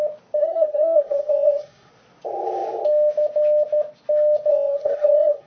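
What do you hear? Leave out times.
Icom IC-7300 transceiver's CW sidetone, one steady beep keyed in Morse code, sending the stored keyer-memory message 'CQ CQ CQ DE WB5YBZ WB5YBZ K' in word groups with short pauses between them.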